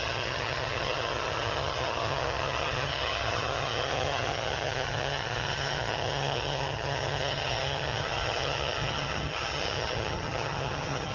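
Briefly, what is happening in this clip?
Ryanair Boeing 737's twin jet engines running at taxi power as the airliner taxis past: a steady high whine over a broad rush and deep rumble.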